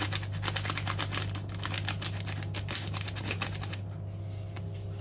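A small spice sachet of ground black pepper being shaken and tapped over a bowl, making rapid crinkly clicking that stops about four seconds in.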